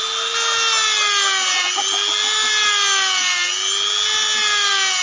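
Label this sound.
rotary tool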